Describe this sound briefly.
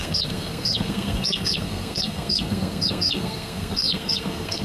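Chick peeping.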